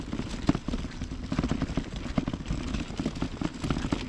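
A three-wheeled dog stroller's wheels rolling over a rough stony track, with footsteps crunching on the gravel: a dense, irregular crackle.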